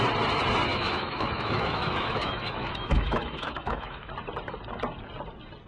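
A car windshield being smashed: a sudden loud crash, then a dense crackle of breaking glass full of sharp clicks, with a heavy thud about three seconds in, dying away at the end.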